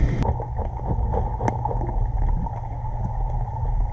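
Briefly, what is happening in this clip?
Underwater sound from a submerged camera: a steady low hum and rumble with hiss over it.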